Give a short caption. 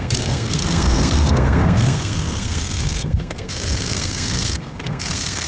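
Fine-grit sandpaper rubbed by hand over a car's painted body panel in back-and-forth strokes, a hissing scrape that comes and goes with short pauses, flatting the orange peel out of the paint.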